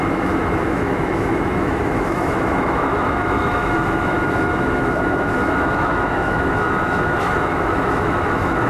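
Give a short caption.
Kintetsu 2610-series electric train car Mo 2614 running at speed, heard from inside: a steady, loud rumble of wheels on rail with a high, steady whine.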